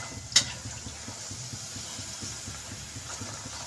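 Hot oil sizzling steadily around salonis (namak pare) deep-frying in a kadhai, the pieces browned and done, with one sharp clink of a metal slotted spoon against the pan about half a second in.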